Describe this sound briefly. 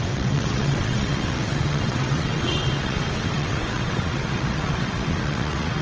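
Steady noise of city street traffic, with vehicles running and passing.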